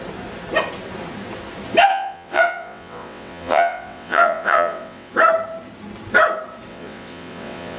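Small dog barking repeatedly: about eight sharp, irregularly spaced barks, starting about half a second in.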